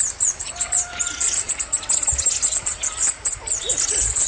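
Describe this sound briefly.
Red-necked tanager (saíra-militar) singing: a continuous run of thin, very high-pitched notes repeated in quick succession.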